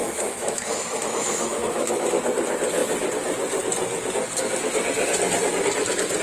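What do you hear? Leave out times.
Hartland large-scale model steam locomotive running on its track: a steady whirring, rattling run of the motor gearing and wheels over the rails.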